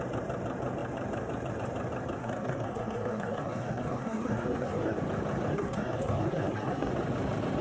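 Vintage John Deere two-cylinder tractor engine running steadily with an even, regular beat, moving the tractor along at low speed.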